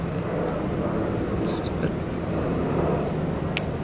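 Steady low background rumble, with a faint spoken word about two seconds in and a light click near the end.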